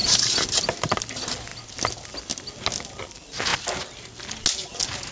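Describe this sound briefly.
Dry sticks and kindling being handled and broken for a small wood fire: irregular clicks, snaps and knocks, with some rustling.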